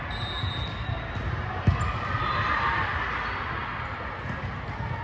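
Indoor volleyball rally: a sharp smack of a hit on the volleyball about one and a half seconds in, sneakers squeaking on the hardwood court, and voices of players and spectators rising in the echoing hall.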